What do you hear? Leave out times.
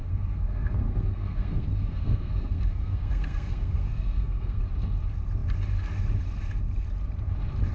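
Wind buffeting the microphone of an action camera on a wingfoil rig, a loud, steady low rumble, with water rushing and splashing as the foil board skims across the loch.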